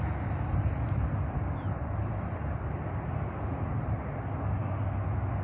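Steady low outdoor rumble with wind buffeting the microphone, unchanging throughout.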